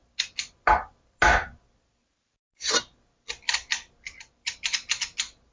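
Metal spring-loaded cookie scoop scraping batter against a stainless steel mixing bowl, with its release lever clicking: a series of short clicks and scrapes, the loudest about one and a half seconds in, and a quick run of clicks near the end.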